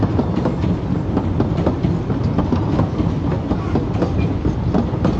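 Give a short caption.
Wooden passenger coaches of a narrow-gauge train rolling past close by: steel wheels rumbling steadily on the rails, with frequent irregular clicks and clacks over the track joints.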